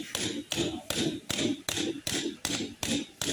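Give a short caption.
Hammer tapping on a Toyota Land Cruiser power steering box during a rebuild.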